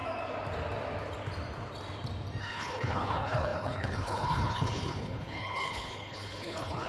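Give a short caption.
Basketball dribbled and bouncing on a hardwood gym floor during play, with voices of players and spectators calling out, echoing in a large sports hall.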